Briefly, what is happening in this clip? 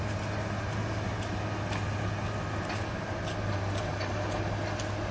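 Komatsu tracked excavator's diesel engine running with a steady drone, its pitch drifting a little as the machine works. Scattered knocks and cracks come through it.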